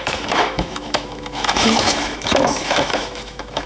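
Cardboard candy gift box being pulled open by hand: a run of crackles and snaps as the cardboard flexes and tears, loudest about two and a half seconds in.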